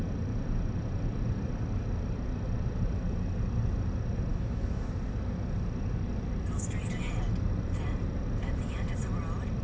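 Steady low rumble of a car's engine and tyres as it rolls slowly across a parking lot, with faint voices in the last few seconds.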